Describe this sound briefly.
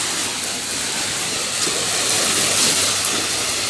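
Water hissing from a garden hose spray nozzle onto a concrete floor, wetting the surface.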